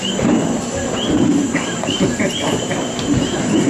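Night chorus of coquí frogs: many short, high chirps overlapping in an irregular stream, over a faint low murmur of people.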